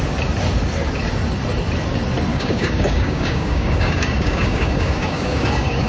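Open-air wooden passenger cars of a narrow-gauge steam railroad rolling past: a steady low rumble of wheels on rail, with a few faint clicks about midway through.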